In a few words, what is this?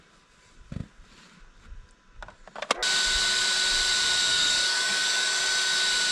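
cordless drill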